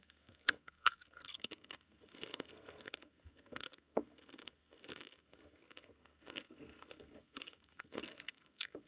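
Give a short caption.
Close-miked ASMR eating of crunchy dried sweet potato chips: many small bites and chewing crunches.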